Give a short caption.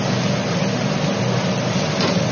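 Sweet vermicelli simmering in syrup in a wok while a wooden spatula stirs it, over a steady low hum and hiss.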